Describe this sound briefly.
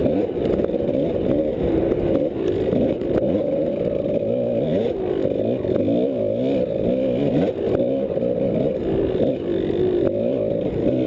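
Kawasaki KDX 200's two-stroke single-cylinder engine running hard under a dirt-bike rider, its note rising and falling constantly as the throttle is worked over a rough trail.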